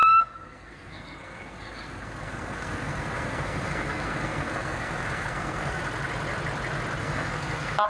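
An emergency siren gives a rising whoop that cuts off about half a second in. A fire department SUV's engine and tyres then run steadily as it rolls slowly past, growing louder as it nears. Near the end comes a short double blast of a vehicle horn.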